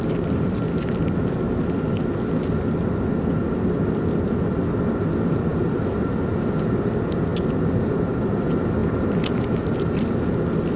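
A steady low rumble with a faint, even high hum above it, and a few faint clicks in the second half.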